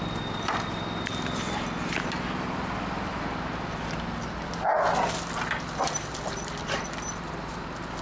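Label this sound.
dog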